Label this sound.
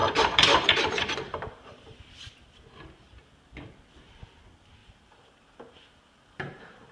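scraping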